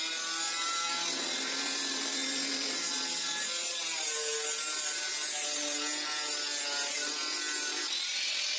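Handheld angle grinder with a cut-off disc cutting through sheet steel: a loud, steady harsh grinding hiss, with the motor's whine shifting in pitch a few times as the disc is worked along the cut.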